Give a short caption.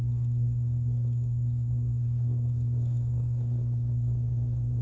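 Cabin drone of an ATR 72-600's turboprop engine and six-bladed propeller, heard from the seat beside it.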